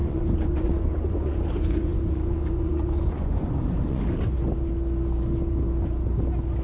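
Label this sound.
boat engine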